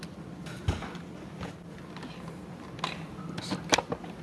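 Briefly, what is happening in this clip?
A computer keyboard being handled and shifted across a desk: scattered light knocks and clicks.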